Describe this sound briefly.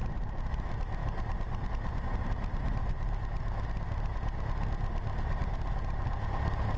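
Single-engine light aircraft's piston engine and propeller running steadily at taxi power, heard from inside the cockpit as an even low drone.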